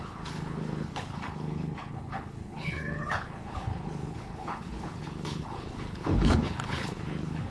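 A kitten meows once, a short high call about two and a half seconds in, over a faint low hum. A soft low thump follows about six seconds in.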